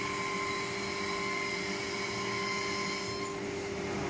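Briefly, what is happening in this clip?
CNC router spindle cutting a melamine-faced particleboard panel: a loud, steady whine with cutting noise. The sound changes character a few times as the cutter moves along its path.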